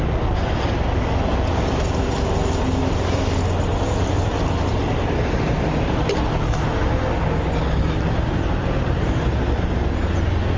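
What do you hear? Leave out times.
Steady low rumble of vehicle engines and traffic.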